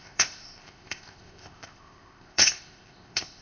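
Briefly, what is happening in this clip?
Swords clashing in a sparring bout: about a dozen sharp, irregular strikes, some in quick doubles. Several of them leave a short, high metallic ring.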